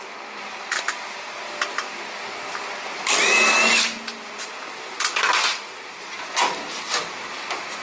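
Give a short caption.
DeWalt cordless impact driver run in short bursts, three longer runs among brief ones, with knocks and clanks of tools and metal parts in between.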